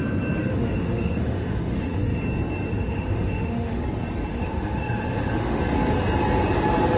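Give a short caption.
Amtrak passenger coaches rolling past at low speed, with wheel rumble and clatter and a steady high whine running through.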